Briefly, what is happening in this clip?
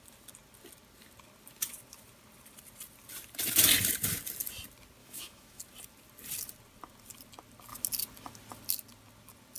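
Northern blue-tongued skink crunching and chewing a dubia roach: scattered crisp crunches and clicks.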